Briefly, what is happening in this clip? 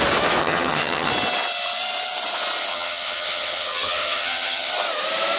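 DJI FPV drone's motors and propellers whining up close, heard from a camera mounted on the drone.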